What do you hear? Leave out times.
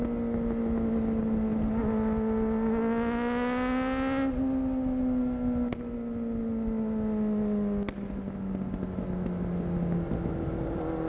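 Kawasaki H2 motorcycle engine running hard inside a road tunnel.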